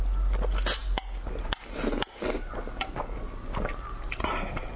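Close-miked eating sounds: spicy noodles slurped and chewed, then a braised egg bitten, with chopsticks clicking against a ceramic plate several times.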